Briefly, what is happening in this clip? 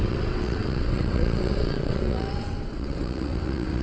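A motorcycle engine running steadily under way, heard from the rider's own bike, with a steady low drone of engine, wind and road noise.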